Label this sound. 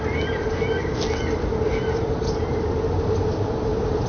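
bird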